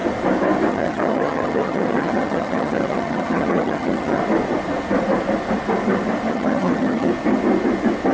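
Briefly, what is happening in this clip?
Steam locomotive exhaust beating steadily as it works hard up a steep 1 in 49 gradient: a close, even run of chuffs with a hiss under it.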